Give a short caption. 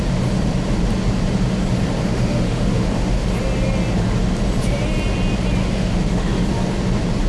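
Steady drone of a car's engine and tyres on the road, heard from inside the cabin while driving.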